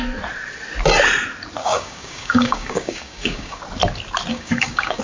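Squid and radish soup being ladled from a stainless steel pot into a metal bowl: liquid sloshing and splashing, with repeated light clinks of the ladle against the metal.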